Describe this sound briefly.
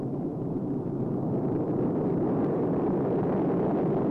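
Titan IIIA rocket liftoff.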